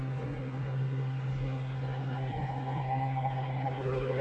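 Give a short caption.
Madrid Metro train over a steady low hum.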